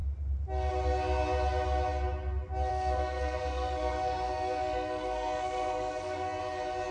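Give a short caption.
Air horn of an approaching Lake State Railway diesel locomotive, a GP40M-3, blowing repeatedly.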